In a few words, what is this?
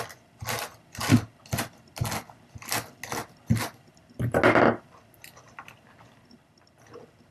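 carding brush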